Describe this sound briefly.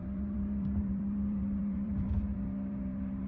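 Inside the cabin of a 2006 Scion xB at highway speed, a steady, loud low drone sits over tyre and road rumble. It comes from a failing rear wheel hub bearing.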